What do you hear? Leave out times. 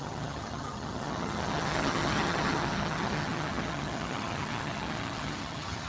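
Surf breaking on a pebble shore.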